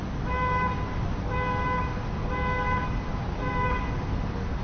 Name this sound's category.
Sound effects > Vehicles